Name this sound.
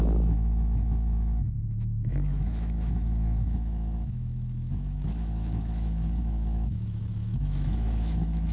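woofer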